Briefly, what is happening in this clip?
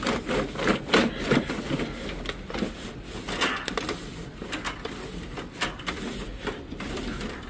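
Microfiber cloth wiping the plastic paper path inside a Canon DR-G2140 document scanner, cleaning dust off the feed area and its paper-detection sensors.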